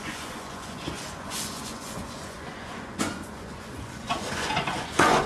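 Soft rubbing and handling of a paper towel wiping a countertop, with a few short scuffs, the loudest near the end.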